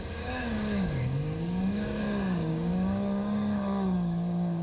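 Drift car engine held at high revs, its pitch dipping sharply about a second in and again a little after two and a half seconds, then climbing back and holding.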